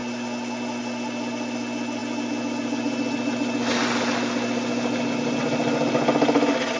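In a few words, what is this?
milling machine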